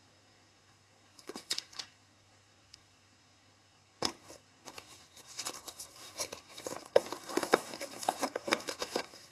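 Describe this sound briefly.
Cardboard and paper packaging handled by hand: rustling, sliding and tapping of the box, its inner cardboard compartments and paper leaflets, in irregular bursts.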